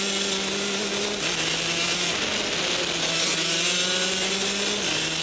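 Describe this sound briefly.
Rotax DD2 kart's 125cc two-stroke single-cylinder engine at racing speed, its pitch climbing under acceleration and dropping off for the corners, again and again.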